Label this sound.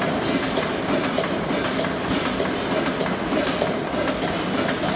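stationary engine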